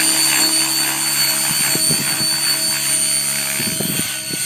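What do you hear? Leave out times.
Outrage Fusion 50 electric RC helicopter spooling up.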